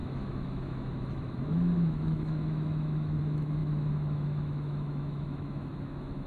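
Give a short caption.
Renault Clio III GT 1.6 16-valve four-cylinder with a Supersprint centre pipe and rear exhaust, heard from inside the cabin while driving at about four to five thousand rpm.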